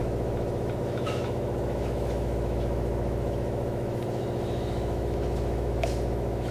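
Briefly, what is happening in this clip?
Steady, engine-like mechanical drone of a machine running nearby.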